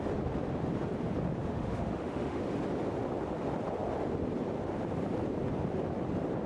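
Steady wind rushing over the microphone of a camera carried on a tandem paraglider in flight.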